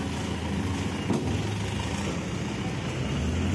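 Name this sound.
backhoe loader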